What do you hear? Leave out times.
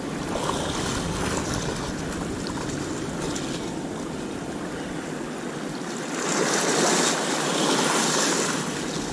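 Sea waves washing onto the beach, with wind buffeting the microphone.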